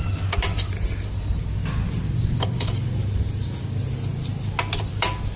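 Wrench clicking and clinking against metal as bolts are tightened on a Yamaha LC135 motorcycle engine: about five sharp metallic clicks, spread out, over a steady low hum.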